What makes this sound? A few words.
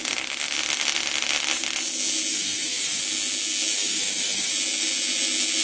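TIG welder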